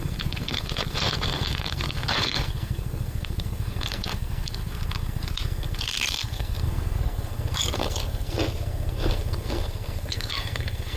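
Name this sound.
chips chewing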